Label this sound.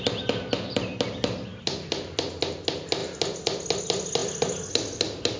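knocking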